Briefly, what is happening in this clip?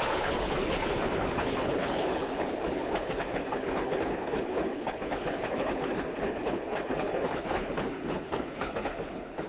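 Unrebuilt Bulleid Battle of Britain class steam locomotive No. 34072 257 Squadron approaching under steam.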